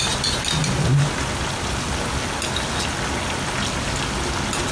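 Coconut-milk stew simmering faintly in a pan while annatto water trickles in from a spoon, with a few light clicks in the first second.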